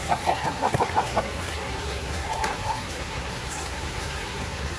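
Hens clucking several times in quick succession during the first second and a half, then once more near the middle, over a steady patter of rain.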